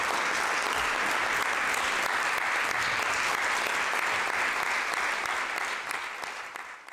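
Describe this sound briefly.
Concert audience applauding.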